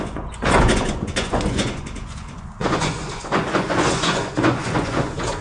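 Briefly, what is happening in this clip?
Corrugated steel roller door being lifted and pushed by hand, its curtain rattling and clanking in its tracks.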